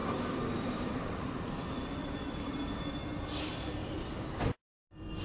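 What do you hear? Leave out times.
NS-93 rubber-tyred metro train pulling into the station: a steady rolling rumble with thin, high-pitched squealing tones and two brief hisses.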